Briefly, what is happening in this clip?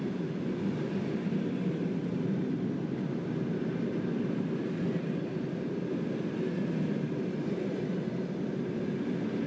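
Passenger coaches of a fast train rolling past at speed: a steady, loud noise of steel wheels running on the rails.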